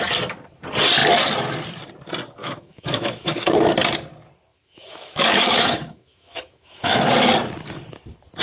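A voice making mouth-made race-car engine noises in about six loud bursts of roughly a second each, while die-cast toy cars are pushed across a table.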